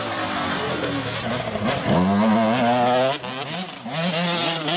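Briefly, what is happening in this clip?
Dirt bike engines revving up and dropping back again and again as several off-road motorcycles ride past one after another.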